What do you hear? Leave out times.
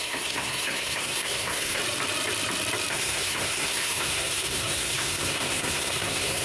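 Sewing machine stitching a test seam through cloth to check the stitch after thread-tension and needle-centring adjustments.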